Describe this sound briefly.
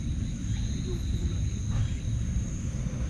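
Outdoor ambience: a steady high-pitched trilling of insects such as crickets, over a low rumble.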